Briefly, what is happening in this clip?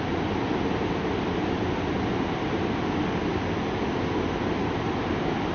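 GE Silverliner IV electric multiple-unit train standing at the platform, its on-board equipment running with a steady hum and a faint high whine.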